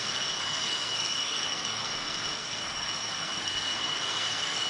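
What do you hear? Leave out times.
Twin jet engines of Blue Angels F/A-18 Hornets running at low taxi power: a loud, steady high whine over a rushing noise.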